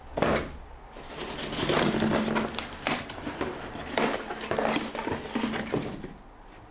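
Long cardboard box being opened and handled: cardboard flaps scraping, flexing and crinkling in irregular bursts as a throttle cable is lifted out.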